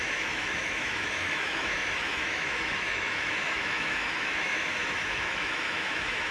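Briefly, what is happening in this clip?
Express hot air gun Cat. No. 4600 running steadily: the even, fairly high hiss of its fan blowing air through the nozzle, with no change in pitch or level.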